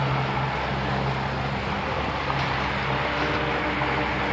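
A boat motor running steadily with a low hum, under the rush of wind and water as the boat moves along.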